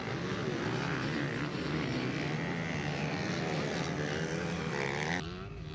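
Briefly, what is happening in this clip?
Off-road motorcycle engines revving up and down as the bikes race, with the pitch rising and falling constantly.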